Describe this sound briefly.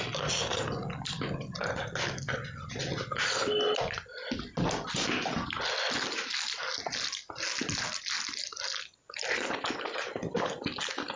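Close-miked eating by hand: wet squelching of rice and curry worked with the fingers, and chewing with many small wet smacks as curried mutton head and rice are eaten.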